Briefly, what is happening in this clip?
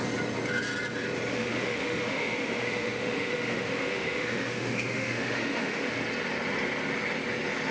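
Vertical bandsaw running and cutting through a small steel bar, a steady whir with the blade's rasp as it roughs out a curved notch.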